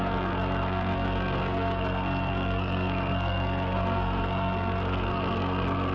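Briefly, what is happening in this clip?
Radio-controlled scale helicopter running at a steady speed, its motor and rotors making an even, unchanging whine with several steady tones as it lifts off and hovers just above the ground.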